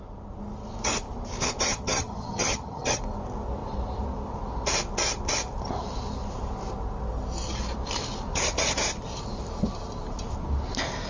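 Aerosol can of Army Painter white spray primer fired in short bursts, about a dozen brief hisses in three clusters with pauses between, coating a miniature lightly.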